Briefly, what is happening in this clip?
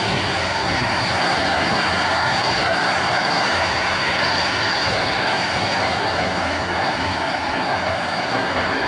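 Antonov An-32's two turboprop engines running at taxi power.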